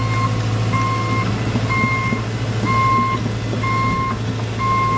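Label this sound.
excavator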